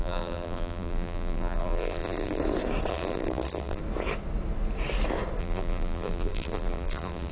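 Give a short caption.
Close-miked chewing with wet mouth sounds and smacks while eating boiled shrimp from a shrimp boil.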